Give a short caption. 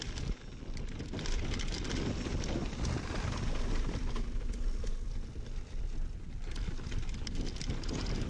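Mountain bike riding down a rough cobblestone trail: tyres and frame rattling and knocking constantly over the stones, with wind buffeting the microphone.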